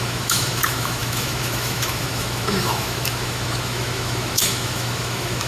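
A metal fork clicking a few times against a foam takeout tray while eating, the sharpest click about four and a half seconds in, over a steady low hum.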